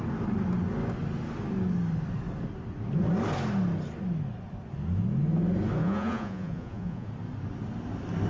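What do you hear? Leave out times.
Performance car's engine heard from inside the cabin, revving up and dropping back again and again under hard acceleration, with a few short sharp cracks in between.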